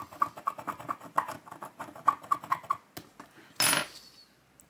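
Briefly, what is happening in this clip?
Hand-sanding a small steel rifle part on 1200-grit sandpaper.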